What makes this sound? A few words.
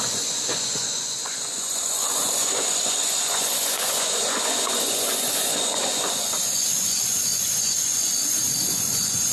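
insects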